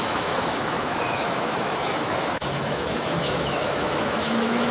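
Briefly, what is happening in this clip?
Oriental magpie-robin singing faint, short, scattered whistled notes over a steady hissing drone that sounds like insects.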